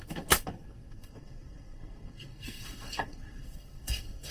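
A metal spoon knocking and scraping in a plastic mixing bowl as soft soda bread dough is stirred, a few sharp knocks, loudest about half a second in, then soft rubbing of hands in the dough.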